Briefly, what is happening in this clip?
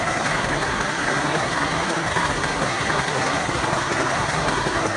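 Small engine of a ride-on miniature train running steadily as the train travels along the track.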